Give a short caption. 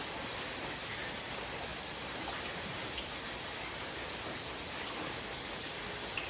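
Crickets chirping in a continuous, rapidly pulsing high trill, over a steady hiss.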